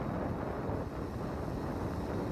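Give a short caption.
Small 80cc bike engine running as it rides over a bumpy dirt lane, with heavy wind noise on the microphone.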